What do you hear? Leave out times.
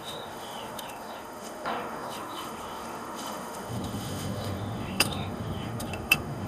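Small birds chirping over steady outdoor background noise.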